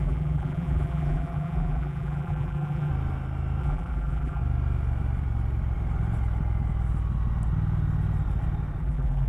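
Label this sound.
motorcycle engine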